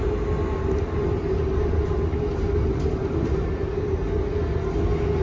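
Cabin sound of a UTTZ Gorozhanin trolleybus running on its batteries instead of the overhead wires: a steady electric hum with a constant mid-pitched tone over a low rumble.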